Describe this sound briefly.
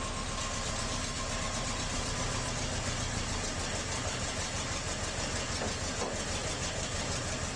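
1971 Plymouth Cricket's four-cylinder engine idling steadily while warming up after a cold start.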